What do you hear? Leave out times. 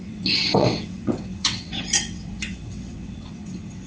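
Steel knife and fork clinking and scraping against a ceramic plate while a sausage is cut up, a series of sharp clinks with brief ringing in bunches. A faint steady low hum runs underneath.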